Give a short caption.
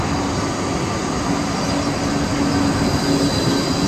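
Gold Coast G:link Bombardier Flexity 2 light-rail tram running past along the platform.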